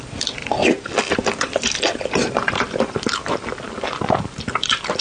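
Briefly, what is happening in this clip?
Close-miked mouth sounds of a person biting and chewing food, a dense run of sharp wet clicks and smacks.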